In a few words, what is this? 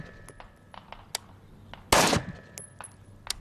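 rifle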